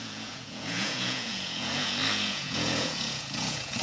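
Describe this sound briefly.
Vehicle engine running, its revs rising and falling.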